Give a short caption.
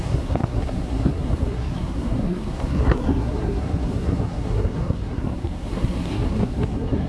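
Steady wind rush on the microphone of a motorcycle at road speed, with a Ducati Scrambler's air-cooled L-twin engine running underneath.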